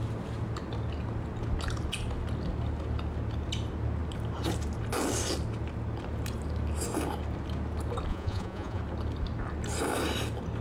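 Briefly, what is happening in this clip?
Close-up chewing and wet mouth sounds of someone eating whole octopus, broken by about five short, louder noisy bursts spread through, over a steady low hum.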